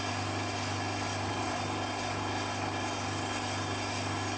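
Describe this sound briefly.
Vacuum pump motor running steadily as it evacuates the vacuum chamber: an even hum with a fast regular pulse.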